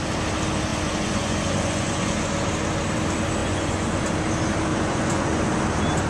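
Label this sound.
outdoor ambience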